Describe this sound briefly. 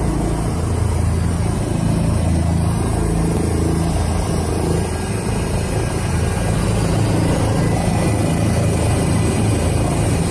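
Helicopter's engine and rotor running steadily, heard from inside the cabin as an even low hum under a broad rushing noise.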